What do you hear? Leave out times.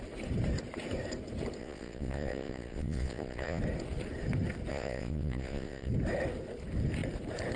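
Mountain bike riding fast down a dirt trail: a steady low rumble of wind on the microphone and tyres over dirt, with frequent knocks and rattles from bumps.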